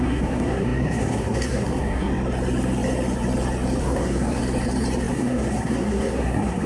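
Steady low drone of a squid-jigging boat's engine and deck machinery running, with a little faint clatter about a second in.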